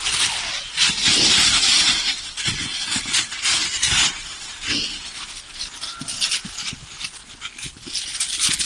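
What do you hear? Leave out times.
Dry fallen leaves crunching and rustling under the paws of three Hungarian Vizsla puppies romping and tussling, in uneven spurts of louder and softer scuffling.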